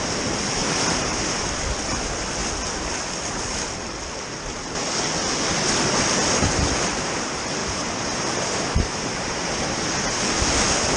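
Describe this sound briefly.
River Tees whitewater rapids rushing and splashing over the bow of a kayak, steady and loud, with a few short low thuds of water striking the boat and paddle.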